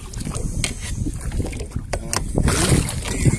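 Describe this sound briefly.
Wind on the microphone and water moving against a small boat, with clicks from handling.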